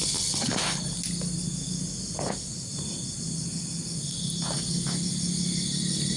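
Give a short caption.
A steady, high insect chorus of chirring crickets.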